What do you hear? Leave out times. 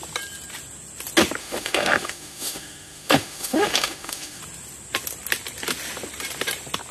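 Pole-mounted harvesting sickle hacking at oil palm fronds and fruit-bunch stalks: a run of irregular sharp cracks and knocks.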